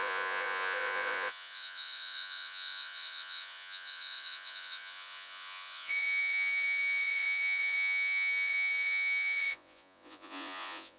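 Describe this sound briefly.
Workshop power tools in a series of short cuts.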